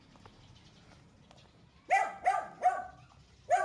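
A dog barking: three barks in quick succession about two seconds in, then one more near the end.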